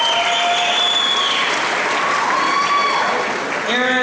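Audience applauding for a graduate crossing the stage, with a few drawn-out cheers over the clapping.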